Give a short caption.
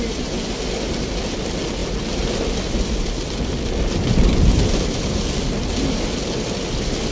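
Heavy rain beating on a moving car's roof and windshield, heard from inside the Daihatsu Terios cabin, over steady road and engine noise.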